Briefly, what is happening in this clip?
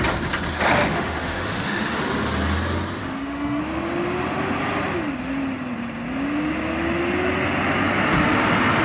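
Labrie Automizer side-loader on a 2018 Peterbilt 520 garbage truck dumping a cart, with several bangs and the engine revving up and down as it works the arm's hydraulics.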